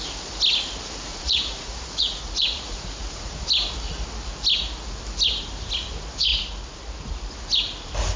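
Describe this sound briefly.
House sparrows chirping.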